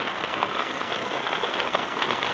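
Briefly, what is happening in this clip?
Racing go-kart engine running hard under the driver, heard from the kart with wind noise on the microphone.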